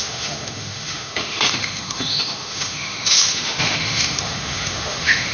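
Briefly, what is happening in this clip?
Burning charcoal fire with scattered sharp crackles and a few short bird chirps.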